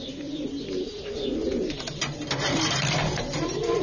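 Domestic pigeons cooing continuously in a loft, several calls overlapping. In the middle comes a brief burst of rustling and clicking, the loudest part.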